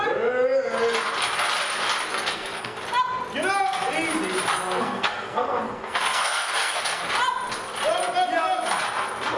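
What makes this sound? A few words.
chains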